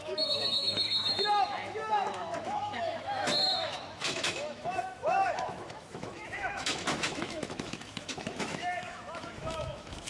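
Voices of players and onlookers shouting across an outdoor rink, with a short, steady, high referee's whistle near the start and a brief second blast about three and a half seconds in. In the second half come a run of sharp knocks: sticks and ball striking each other and the rink floor.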